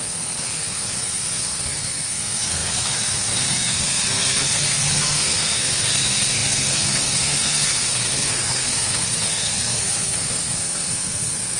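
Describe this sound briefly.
Steady high hiss of outdoor ambience.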